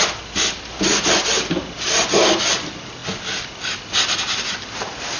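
Paper towel rubbing and scrubbing over wet oil paint on a canvas, wiping the paint thin in a series of irregular strokes that grow fainter in the second half.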